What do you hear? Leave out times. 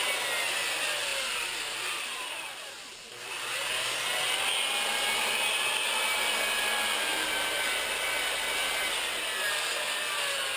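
Milwaukee 5540 sander/polisher running with a sanding pad against the fiberglassed deck of a surfboard, a loud motor whine and grinding rasp whose pitch wavers as the pad is moved and pressed.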